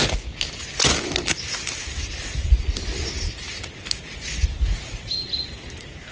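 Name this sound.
dogs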